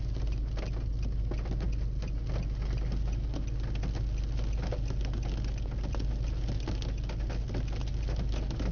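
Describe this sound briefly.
Steady rain pattering, with a bird calling now and then in the background.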